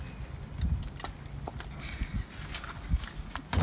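A few scattered light clicks and rattles of a collapsible wire sewer-hose support being handled and stowed, over a low rumble of wind on the microphone.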